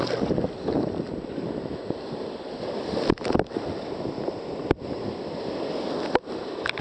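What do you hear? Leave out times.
Breaking surf and water sloshing against a sea kayak's hull as it is paddled through the waves.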